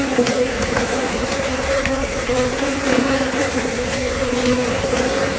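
Honeybees buzzing at an open hive: a steady, even hum on one pitch with an overtone. Faint scattered ticks over it, like a plastic sheet being handled.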